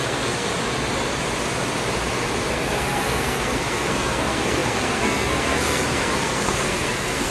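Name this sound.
bus engine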